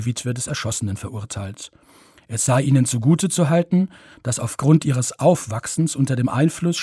zwischen kalte kueche und tettau - am weg
Produktion: Deutschlandradio Kultur/Norddeutscher Rundfunk 2009
18 August 2009, ~17:00